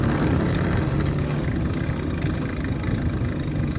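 Street traffic: a motor vehicle's engine hum that fades within the first second, then a steady rumble of traffic and road noise.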